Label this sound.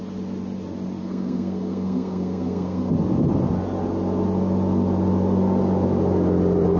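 motorcycle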